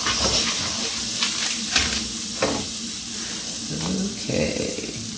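Butter and grease sizzling in a hot frying pan, with scattered light clicks and scrapes of kitchen utensils.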